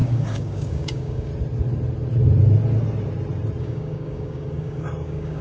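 A vehicle engine idling with a steady low hum. It swells louder briefly twice, just after the start and about two and a half seconds in.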